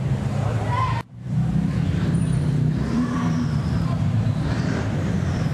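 Car engines running at low revs as cars roll slowly past under a car-park roof, with voices in the background. The whole sound cuts out abruptly for a split second about a second in, then the engine rumble resumes.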